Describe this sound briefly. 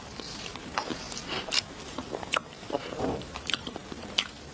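Close-miked eating sounds of soft chocolate cake: chewing with many short wet mouth clicks and smacks.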